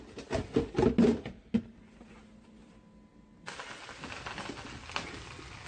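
Plastic bowls and a metal pot knocking and clattering as they are rummaged in a kitchen cabinet, loudest about a second in. After a short pause, a spatula scraping and tossing fried rice in a wok, with a steady hiss underneath.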